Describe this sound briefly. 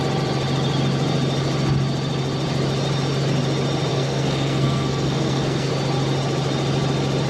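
Steady cabin drone of a Robinson R44 Raven II helicopter in cruise, heard from inside the cockpit: engine and rotor noise with a constant low hum and a fainter steady higher whine.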